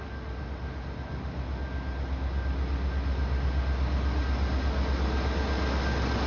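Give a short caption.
Diesel-electric locomotives hauling an intermodal freight train approach along the platform.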